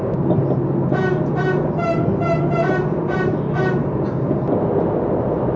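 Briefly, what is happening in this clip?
Train running along the track, heard from aboard, with several short horn blasts.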